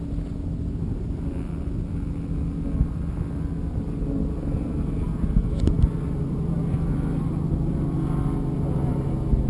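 Motorboat engine running steadily at low speed, a low hum that grows firmer in the second half, over water and wind noise, with a few short thumps.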